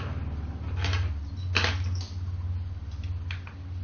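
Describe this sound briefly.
Drawing tools (colored pencils, a magnifying glass) being handled on a desk: a few small clinks, clicks and scrapes.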